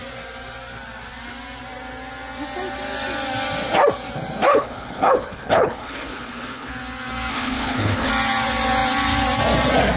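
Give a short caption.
A dog barking at a small quadcopter drone.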